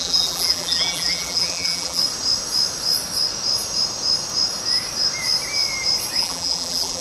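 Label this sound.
crickets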